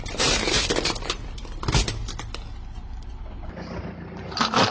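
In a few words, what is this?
plastic crushing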